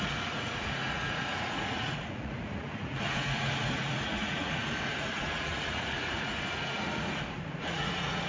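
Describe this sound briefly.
Battery-powered handheld pressure washer spraying water during aircon cleaning: a steady motor whine with a hissing jet.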